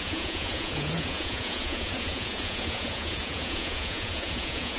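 Steady, even rush of a small river's flowing water.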